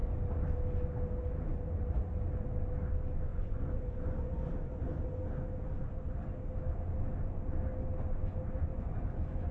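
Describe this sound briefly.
Tokyo Monorail train running, heard from inside the car: a loud, steady low rumble of the rubber-tyred car on its concrete guideway beam.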